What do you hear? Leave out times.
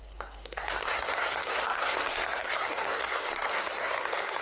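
Audience applauding.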